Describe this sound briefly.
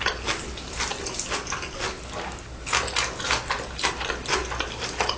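Close-miked eating sounds: chewing saucy bibim noodles and chopsticks clicking in a glass bowl.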